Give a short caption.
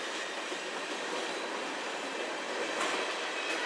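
CN freight train's cars rolling past close by, with the steady rumble of steel wheels on rail and repeated clacks as wheels cross rail joints.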